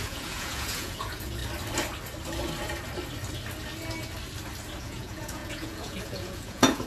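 Soft wet sloshing and dripping of beaten-egg batter as a battered fish fillet is lifted and drained over an enamel bowl, over a steady low hum. Two sharp knocks come near the end.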